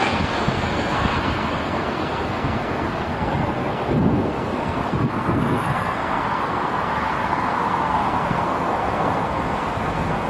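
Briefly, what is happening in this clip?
Airbus A320's twin jet engines on final approach: a broad rushing jet noise with a high whine that grows louder.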